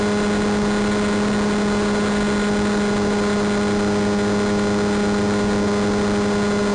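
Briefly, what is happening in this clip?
Electric motor and propeller of a Wing Dragon 4 RC plane, heard from the camera mounted on the plane.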